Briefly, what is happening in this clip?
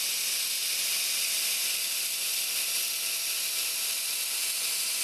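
Belt grinder running with a steel knife blade pressed against the abrasive belt on the contact wheel, a steady loud grinding hiss over the machine's hum: hollow grinding a knife bevel.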